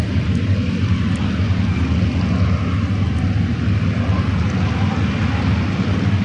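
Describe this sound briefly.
Lockheed C-130H Hercules in a low pass, its four Allison T56 turboprop engines and propellers making a deep, steady drone.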